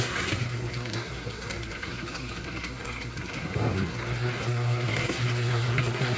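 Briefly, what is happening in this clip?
Motor-driven stirrer running with a steady low hum as it churns ore slurry in a plastic barrel.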